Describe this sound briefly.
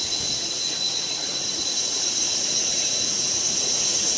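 Plastic strap extrusion line running.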